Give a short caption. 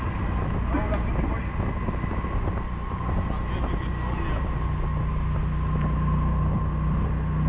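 Engine drone and road noise heard from inside a moving vehicle.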